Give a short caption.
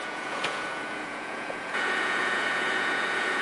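A fire engine's motor and pump running steadily under hose load, with a constant high whine over the engine noise.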